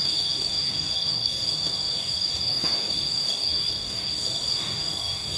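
Steady, high-pitched buzzing of insects over a low rumble, with a faint click about two and a half seconds in.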